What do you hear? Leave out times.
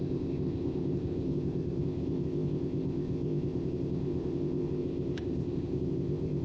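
Jet airliner cabin noise at a window seat: a steady low rumble of engines and airflow.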